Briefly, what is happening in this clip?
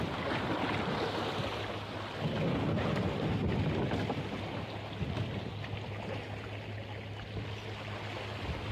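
Small waves washing over rough rock at the water's edge.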